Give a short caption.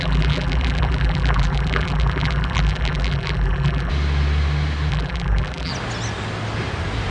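Deep, steady hum of an ALCo WDM 3A diesel locomotive's engine, out of sight.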